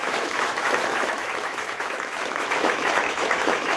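Audience applauding, a dense steady clatter of many hands clapping, with a few voices calling out among it.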